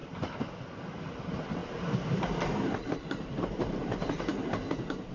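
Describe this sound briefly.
JR West 381 series Yakumo limited express passing along the platform.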